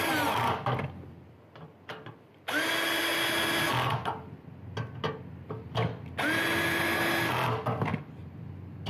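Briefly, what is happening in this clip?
Cordless drill/driver with a T25 bit driving finger-started machine bolts snug into a steel fire-pit corner bracket.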